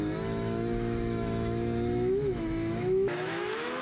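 Race car engine heard from inside the cabin, holding a steady, slowly rising pitch with a brief wobble about two and a half seconds in. Near the end the sound switches to cars heard from trackside: engines climbing in pitch over a rushing hiss.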